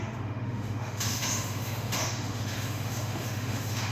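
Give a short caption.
A steady low mechanical hum.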